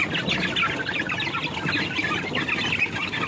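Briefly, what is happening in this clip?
A flock of young chickens peeping and clucking as they crowd a feeder, many short high calls overlapping without a break.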